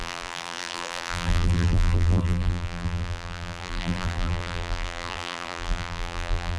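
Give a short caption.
Shallow creek water running and trickling over a rocky bed in a steady hiss.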